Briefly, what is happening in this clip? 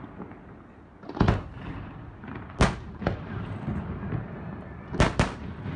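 Aerial fireworks shells launching and bursting overhead in quick succession.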